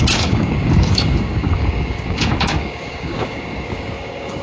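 Steel chain on the end of a tow strap clinking and rattling against the steel deck of a rollback tow truck bed as the strap is laid out: a few sharp clinks in the first three or four seconds. A steady low rumble runs underneath, strongest in the first three seconds.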